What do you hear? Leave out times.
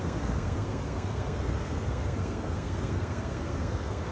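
Ocean surf washing continuously in a steady wall of noise with a deep low rumble, swelling slightly from moment to moment.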